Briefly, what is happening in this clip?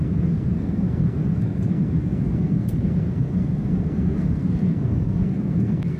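Steady low roar inside a jet airliner's cabin in cruise flight: the engines and the rush of air along the fuselage, heard from a window seat.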